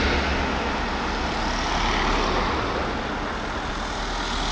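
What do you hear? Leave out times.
Heavy trucks, fire engines, driving past one after another.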